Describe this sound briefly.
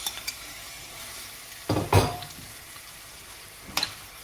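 Yogurt-marinated boneless chicken sizzling in a little oil in a nonstick grill pan, while a metal spoon scrapes and clinks against the plate and pan as the pieces are pushed in and spread out, with a few heavier knocks as the pan is shifted on the stove.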